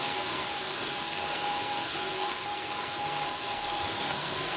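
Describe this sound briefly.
Beef gut processing machine running with water spraying from it: a steady rushing noise with a constant whine.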